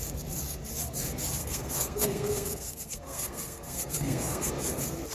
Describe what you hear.
Sound effects > Objects / House appliances
SPRTIndor-Samsung Galaxy Smartphone, MCU Billiards, Cue, Chalk Nicholas Judy TDC
Chalking a pool cue.
billiards, pool, Phone-recording, chalk, foley, cue